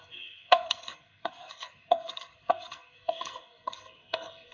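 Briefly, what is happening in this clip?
Metal spoon tapping and scraping against a ceramic plate to knock spices off it: repeated sharp clinks at uneven intervals, each with a short ring.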